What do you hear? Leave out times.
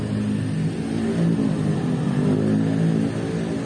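Road traffic.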